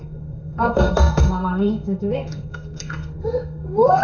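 A few sharp knocks against a stainless steel mixing bowl, about a second in, as an egg is tapped and cracked into it. Fainter clicks follow, with a child's voice in between.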